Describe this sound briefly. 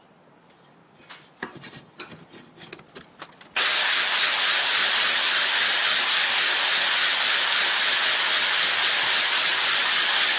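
Steel flat bar clanking as it is clamped into a bench vise.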